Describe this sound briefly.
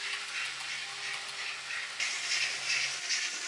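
Steam locomotive chuffing at a steady, even beat, each beat a hiss of exhaust steam.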